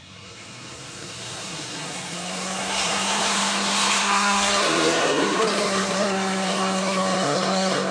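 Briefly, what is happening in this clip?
Model airplane engine running.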